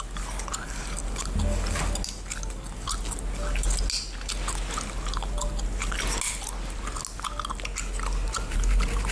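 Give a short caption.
Bubblegum chewed and cracked close to the microphone: wet chewing with sharp snapping pops at irregular intervals. Underneath, a plastic comb tip scratches and parts the hair on the scalp.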